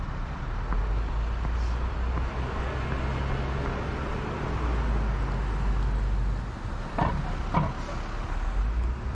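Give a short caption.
Road traffic on the street alongside: cars passing with a steady low rumble that swells and fades as vehicles go by.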